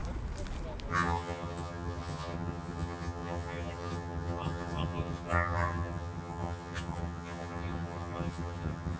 allotment, Dieselstr., Neukölln, Berlin - walk in garden plot, ambience
summer evening, short walk in the allotment, many of the gardens left hand are closed due to the expansion of the planned A100 motorway. however, people live in the abandoned shacks under apparently precarious conditions.
(Sony PCM D50, DPA4060)
Deutschland, European Union, 8 July